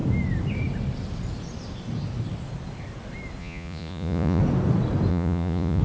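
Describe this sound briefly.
Outdoor ambience.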